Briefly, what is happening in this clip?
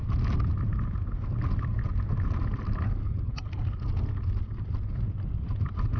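Bicycle being ridden fast over rough ground: heavy wind buffeting on the microphone and a steady rumble, with frequent short rattles and clicks from the bike.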